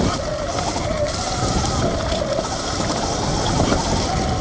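Sur-Ron Light Bee X electric dirt bike riding fast on a dirt trail: a wavering electric motor whine that rises and falls with the throttle, over a dense low rumble of wind on the microphone and the ride.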